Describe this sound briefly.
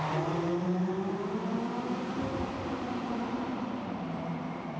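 Rally car engine revving hard as the car drives around a tight indoor course. Its pitch climbs, drops and climbs again as the driver accelerates and lifts.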